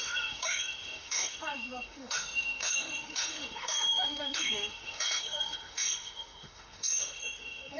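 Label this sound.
sword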